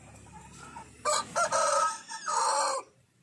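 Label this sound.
rooster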